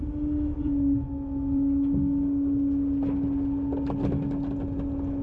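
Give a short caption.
Front-load garbage truck's packer running: the engine and hydraulics hold a steady hum-like whine over a low rumble while the blade compacts trash in the hopper. A few sharp cracks and snaps from the load being crushed.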